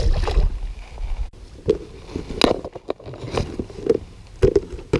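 Scattered clicks and knocks of a clear plastic tackle box and its packs of soft baits being handled on a boat deck, the sharpest about two and a half seconds in and again near the end. A low rumble sits under the first second or so.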